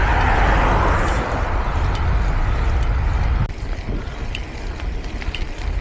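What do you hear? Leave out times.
Wind rushing over a small action camera's microphone and tyre noise while riding a bicycle.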